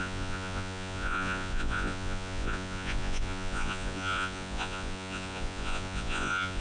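Clear plastic tackle box being handled and opened: a string of sharp plastic clicks and rattles as the lid and latches move and lures shift inside, with short squeaks now and then.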